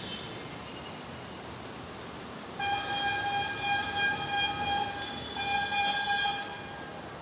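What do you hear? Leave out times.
Street traffic running steadily.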